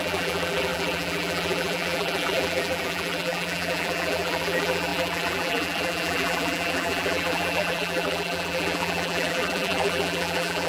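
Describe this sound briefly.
Tractor-driven chaff cutter running steadily, its spinning blades chopping rice straw and blowing out the chaff, over the steady drone of the tractor engine.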